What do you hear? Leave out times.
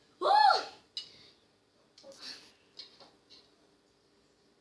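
Fork and spoon clicking against a ceramic plate while noodles are eaten.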